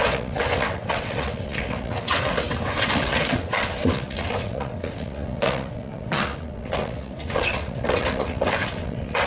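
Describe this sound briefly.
A spoon scraping, tapping and rustling in a disposable aluminium foil pan as a salad is stirred and tossed with a thick dressing.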